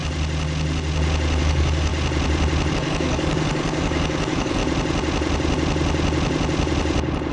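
A vehicle engine running steadily: a loud low rumble with a hiss on top that drops away near the end.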